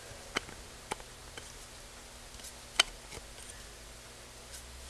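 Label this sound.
pliers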